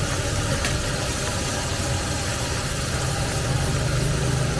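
Rice noodles and vegetables stir-frying in a blackened wok over a gas burner: a steady burner roar with a low hum under the sizzle, and one sharp click of the metal spatula about a second in.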